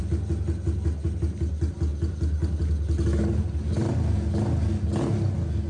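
Yamaha X1R underbone motorcycle engine running just after starting. The throttle is blipped about four times in the second half, each a brief rise in revs.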